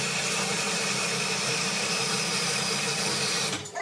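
A workshop machine running steadily, a hum with a hiss over it, that stops about three and a half seconds in, after which the sound cuts out abruptly.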